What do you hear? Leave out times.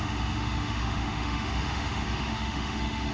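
Diesel engines of heavy road-building machinery (vibratory roller and motor grader) running with a low rumble.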